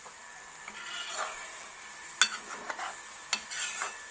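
A steel ladle stirring thin masala gravy in a metal kadhai, scraping along the pan. There are several light clinks of the ladle against the pan in the second half.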